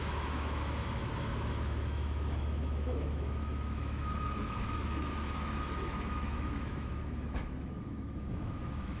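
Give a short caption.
Class 142 Pacer diesel railbus running, drawing toward and passing close by.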